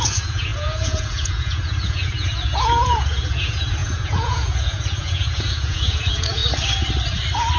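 Rural outdoor ambience: a steady low rumble with several short, arching animal calls, one every second or two. A single sharp click near the end.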